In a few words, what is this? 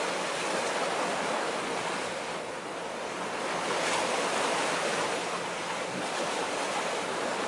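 waves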